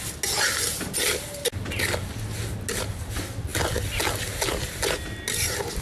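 Flat metal spatula scraping and stirring wet sugar in a metal kadhai, in repeated strokes about twice a second, as the sugar melts into syrup.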